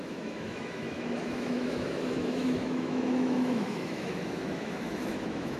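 City street traffic noise: a continuous rumble, with a steady vehicle hum that builds from about a second in and drops away near the four-second mark.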